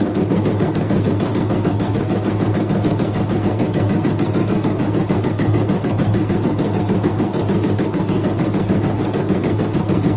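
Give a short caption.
CNY E900 computerized embroidery machine stitching a design, its needle hammering in a rapid, steady run of strokes.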